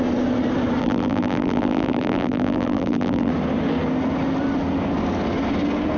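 A field of USRA B-Modified dirt-track race cars' V8 engines running together at racing speed, a loud, steady engine drone. The main engine note sags slightly, then climbs steadily as the cars accelerate off the turn.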